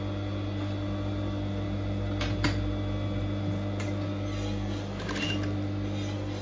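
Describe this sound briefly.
Electric sewing machine running steadily, stitching a narrow double-folded hem along the edge of a door mat's thick fabric base.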